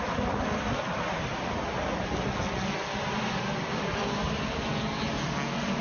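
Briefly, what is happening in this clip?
Several hobby stock race cars running laps on a circle track, their engines rising and falling in pitch over and over as they accelerate and lift around the oval.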